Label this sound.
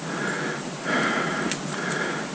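breathing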